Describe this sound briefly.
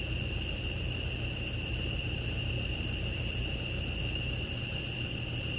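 Steady chorus of insects, a continuous high-pitched buzz at an even pitch, over a low rumble.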